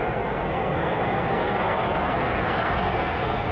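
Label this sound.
jet airliner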